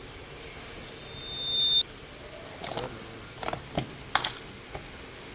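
A steady high-pitched beep that grows louder for about a second and cuts off sharply. It is followed by five or six sharp clicks and knocks as a clear plastic food container is handled close to the microphone.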